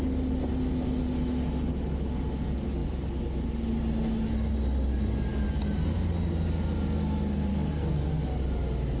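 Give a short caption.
A 1989 BMW 325i's original M20B25 straight-six running hard on track through a Spec E30 exhaust with aftermarket muffler, heard from inside the gutted cabin. The engine note repeatedly climbs in pitch and drops back as it works through the gears, over steady road noise.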